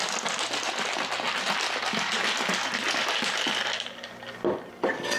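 Ice rattling hard inside a glass mason jar being shaken as a cocktail shaker, a dense continuous clatter for about four seconds. It stops abruptly, followed by a few separate sharp clicks as the jar's metal lid is handled.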